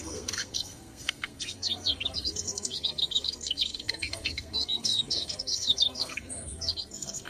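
Male Mugimaki flycatcher singing: a fast, continuous run of short, high chirping and twittering notes.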